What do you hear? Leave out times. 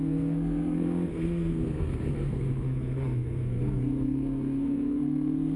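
Opel Kadett GT/E rally car's four-cylinder engine heard from inside the cabin, driven hard on a stage: the note climbs through the revs and drops back sharply several times at gear changes and lifts for corners.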